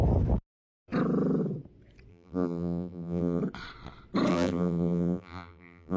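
Dog growling in four drawn-out bursts, each about a second long, with short gaps between them.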